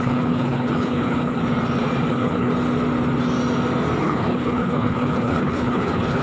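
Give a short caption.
Steady low hum over an even, unchanging background noise.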